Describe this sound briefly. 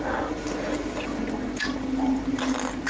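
Close-miked wet eating sounds of raw blue swimming crab pickled in fish sauce: the meat sucked from the shell and chewed, with several sharp clicks and crunches.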